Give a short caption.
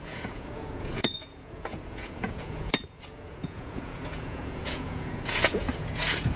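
Spike maul hand-driving a steel railroad spike into a wooden tie.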